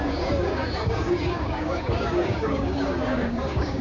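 People talking over the general chatter of a crowd, with voices overlapping and no pause.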